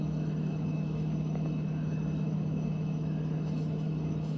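Steady low hum with a thin high whine over it, a constant machine or electrical background noise, with a few faint soft ticks.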